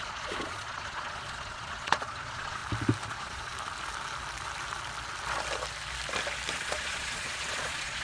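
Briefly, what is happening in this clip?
Clams and mussels frying in a hot enamel wok, a steady sizzle with frequent sharp clicks as a wooden spatula stirs the shells against each other and the pan.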